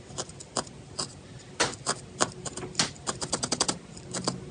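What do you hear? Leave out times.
Felting needle stabbing repeatedly into a small piece of wool over a foam pad: faint, irregular pokes with a few quicker runs of jabs.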